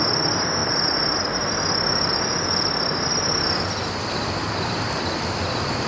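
Night ambience of crickets trilling in one steady high note over a low, even rumble. About three and a half seconds in, the trill drops slightly lower and fainter.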